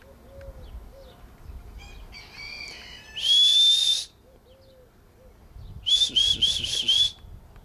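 A person whistling to call the prairie dogs out: one long, slightly rising whistle about three and a half seconds in, then a quick run of five short whistles about two seconds later.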